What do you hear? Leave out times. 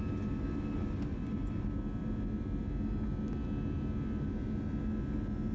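Airbus A320's jet engines at takeoff thrust, heard from inside the cabin over the wing.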